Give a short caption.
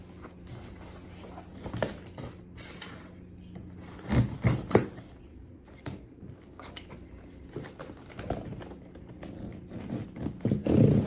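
A cardboard shipping box being opened with a knife: irregular scraping, rustling and clicking of cardboard.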